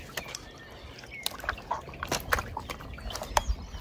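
A wet keepnet full of tench being handled: scattered faint clicks and short rustles at irregular intervals.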